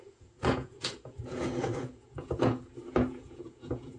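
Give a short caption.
Screwdriver backing screws out of a plastic appliance casing: short runs of low grating as the screws turn, with scattered clicks of the tool and screws.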